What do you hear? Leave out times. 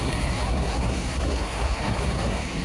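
Wooden passenger coach rolling along the track behind a small shunting locomotive: a steady low rumble of the locomotive's engine and the wheels on the rails.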